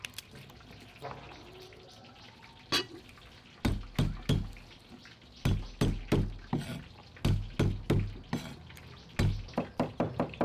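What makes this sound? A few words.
frying food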